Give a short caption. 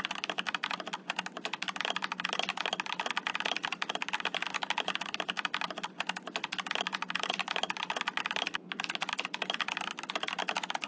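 Continuous fast typing on an Epomaker TH68 mechanical keyboard fitted with stock, unlubed Gateron Yellow linear switches: a dense, steady stream of keystrokes.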